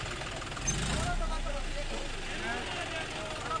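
John Deere 5105 tractor's three-cylinder diesel engine running with its wheels in deep sand, rising briefly about a second in, with crowd voices over it.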